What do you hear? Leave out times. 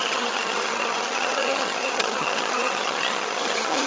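Honeybees buzzing steadily, the massed hum of a colony in a hive opened for inspection, with bees crowding the frame being lifted out and put back.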